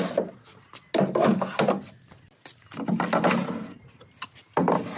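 Small wooden drawers of a pallet-wood cabinet sliding open and shut, wood rubbing on wood in four separate strokes.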